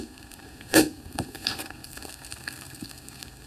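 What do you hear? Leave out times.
Glossy slime being squished, stretched and pressed by hand, giving sticky crackles and little pops in irregular bursts with quieter pauses between.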